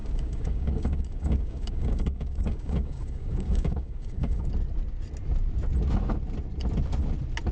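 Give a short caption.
Suzuki Jimny driving along a rough, unsurfaced green lane: a steady low engine and road rumble, with many short knocks and rattles as the vehicle jolts over the bumps.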